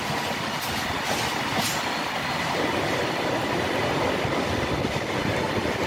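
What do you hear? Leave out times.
Freight wagons rolling past, their wheels clicking over rail joints.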